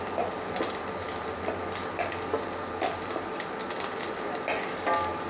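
Chopped garlic frying in oil in a stainless steel pan, a steady sizzle, with a wooden spatula stirring and scraping against the pan a few times.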